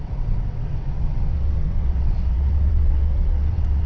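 Steady low rumble of a 4x4's engine and tyres on snow, heard from inside the cab while driving, swelling a little louder over the first couple of seconds.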